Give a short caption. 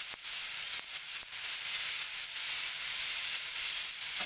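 Marinated tiger prawns frying in hot oil on a flat dosa pan: a steady sizzling hiss with scattered small pops and crackles.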